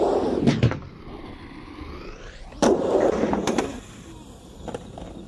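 Skateboard wheels rolling on a mini ramp, with sharp clacks of the board and trucks. The loudest, a crack about three seconds in, starts a second stretch of rolling, and a few lighter knocks follow.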